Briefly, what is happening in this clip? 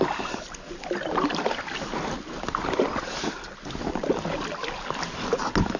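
Inflatable kayak being handled on the water: irregular knocks, clicks and water splashing.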